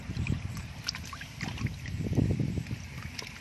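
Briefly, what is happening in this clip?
Shallow muddy water sloshing and splashing as people wade in it and grope for fish by hand, with a few sharper splashes, over a low uneven rumble.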